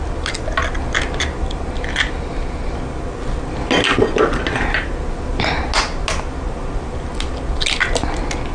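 An egg being tapped open with a fork: scattered light clicks and shell crunches, the loudest about three and a half and five and a half seconds in.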